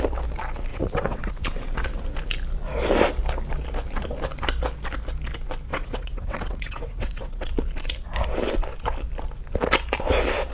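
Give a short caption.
A person chewing and biting mouthfuls of food close to the microphone, with sharp bites and wet mouth clicks at irregular intervals.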